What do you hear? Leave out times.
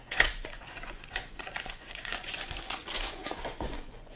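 Foil trading-card pack wrappers crinkling and crackling as the packs are handled and lifted out of their box, with a few sharp clicks and taps among them.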